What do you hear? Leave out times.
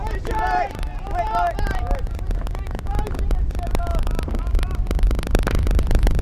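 Field hockey match ambience: players' scattered shouts across the pitch over a steady low rumble.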